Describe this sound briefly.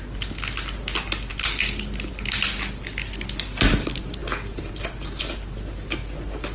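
Close-up chewing and biting of seafood meat dipped in chili sauce: a scatter of short, sharp mouth clicks and wet smacks.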